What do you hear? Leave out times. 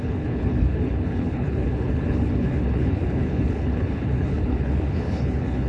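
Cabin noise of a Bombardier Q400.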